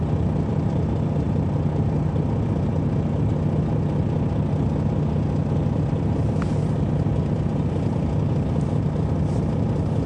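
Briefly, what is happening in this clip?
Detroit Diesel Series 60 inline-six diesel of a 2003 MCI D4500 coach running at a steady engine speed, heard from inside the coach as a constant drone.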